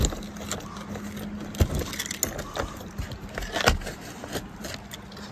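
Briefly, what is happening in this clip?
Handling noise from a handheld phone being moved around: rustling and scraping against clothing.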